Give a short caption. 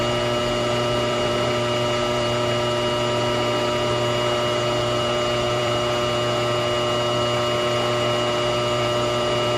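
Cooper Lighting 400-watt high-pressure sodium flood light running with a steady mains hum from its ballast.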